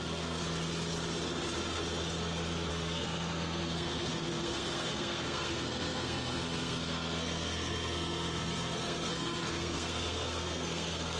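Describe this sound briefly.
Toro Groundsmaster 7210 zero-turn ride-on mower running steadily, its engine and rotary cutting deck making a constant hum with a wide hiss on top.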